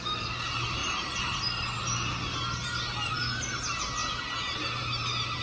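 A colony of seabirds on the sea cliffs calling, many short overlapping honking calls at once, over a steady low rumble.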